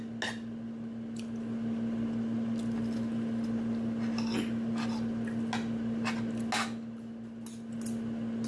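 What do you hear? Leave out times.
Spoon clinking and scraping against a plate in scattered short clicks, a few in quick clusters, over a steady hum.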